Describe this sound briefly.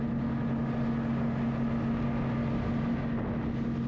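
Motorboat engine running steadily at cruising speed, a constant low drone, with the rush of water from the wake.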